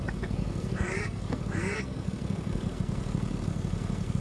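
A quick run of short ticks, then two loud duck quacks about one and two seconds in, over the steady drone of an idling engine.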